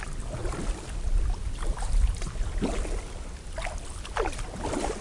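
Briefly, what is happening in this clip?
Kayak paddle blades dipping into and pulling through calm river water, with irregular splashes and drips, over a steady low rumble.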